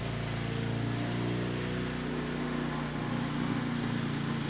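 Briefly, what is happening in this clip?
Walk-behind gas lawn mower running steadily while cutting tall ragweed, its engine note wavering slightly.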